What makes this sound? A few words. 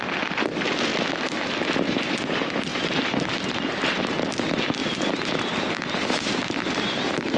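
fireworks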